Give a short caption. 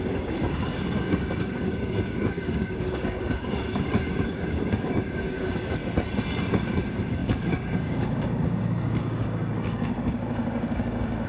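DR1A diesel multiple unit passing close: wheels clacking over rail joints with a high ringing from the running gear.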